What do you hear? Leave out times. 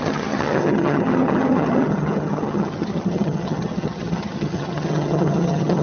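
Thunderstorm: steady hiss of rain.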